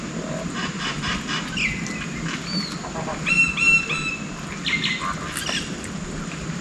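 Birds calling: quick runs of short notes and a few gliding whistles, loudest in a burst of harsh repeated notes a little past halfway, over a steady high-pitched hum.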